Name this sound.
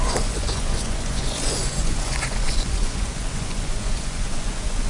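stir stick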